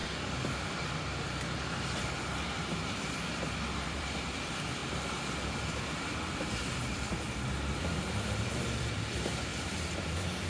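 Street traffic: a steady low rumble of motor vehicles, with a heavier engine hum growing louder in the last few seconds.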